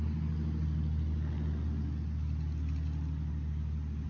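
An engine running steadily: a low, even hum that holds the same pitch throughout.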